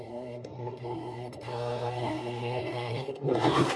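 Brother Strong & Tough ST371HD sewing machine running steadily, stitching through folded denim in a few runs with brief pauses. It stops about three and a half seconds in, and a rising whoosh follows.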